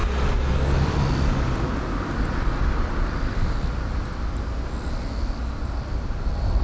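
Airbus A320-200 airliner's jet engines running loud as it rolls along the runway for takeoff: a deep, steady rumble with a broad rush of noise.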